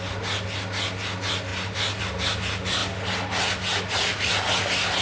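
A hand scrubbing a wet, soapy Mahindra Thar canopy fabric in quick back-and-forth strokes, about four or five a second, over a steady low hum.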